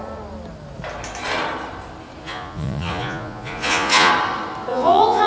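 Metal pipe gate being swung shut: a few knocks and rattles of steel, ending in one sharp metallic clank with a short ring about three and a half seconds in as it meets the latch post.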